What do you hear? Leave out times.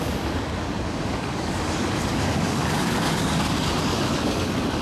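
Freight train of autorack cars rolling past close by: steel wheels running on the rails in a continuous rumble that swells and eases as the cars go by.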